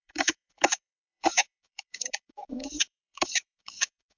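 Small faint clicks, a dozen or so at an uneven pace, from a screwdriver and small screws being handled while the bottom-panel screws of a laptop are put back in.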